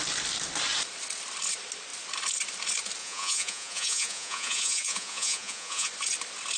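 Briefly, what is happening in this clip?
Kitchen knife cutting raw chicken on a plastic cutting board: quiet, scattered taps and scrapes of the blade on the board, with rustling of thin plastic gloves and bags.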